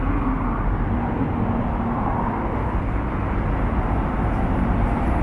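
2013 Honda CBR1000RR's inline-four engine running steadily at idle through a US Yoshimura slip-on muffler.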